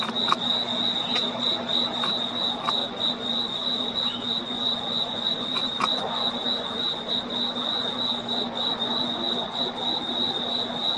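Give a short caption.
Night-time crickets chirping in one steady, fast-pulsing high trill, over a steady low hum.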